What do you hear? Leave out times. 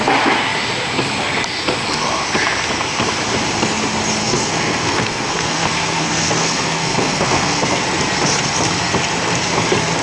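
A Chameleon folding and gluing machine runs steadily, its belts and rollers carrying card stock through, with a continuous mechanical noise and a low hum. Frequent small clicks sit on top.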